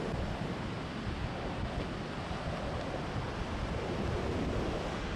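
Ocean surf breaking and washing over a pebble beach, a steady noisy rush, with wind buffeting the microphone.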